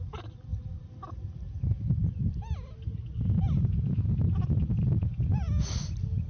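Baby rhesus macaque giving several short squeaky calls that rise and fall in pitch, with a brief harsh shriek near the end. A low rumbling noise runs underneath.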